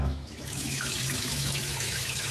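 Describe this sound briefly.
Rice being washed by hand in water inside a rice cooker's inner pot, with splashing and swishing.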